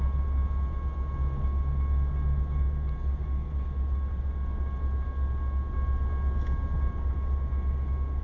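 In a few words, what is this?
freight train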